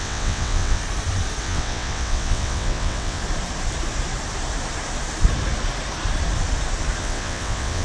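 Steady rush of running water from a mini-golf course's pond and water feature, with wind rumbling on the microphone. A single sharp knock about five and a half seconds in.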